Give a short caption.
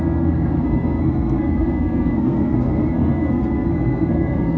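Jet airliner cabin noise during the climb after takeoff, heard from inside the passenger cabin: a steady low engine and airflow rumble with a few thin, steady high whines over it.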